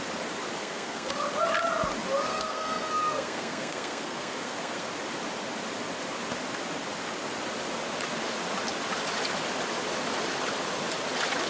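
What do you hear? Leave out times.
Steady rush of running water from a small stream cascading over rocks.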